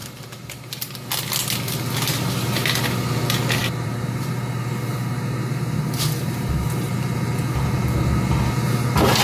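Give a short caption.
Rice noodles cooking in a pan on an induction hob: a steady low hum under the simmering broth, with clicks and scrapes of metal chopsticks stirring the noodles in the pan.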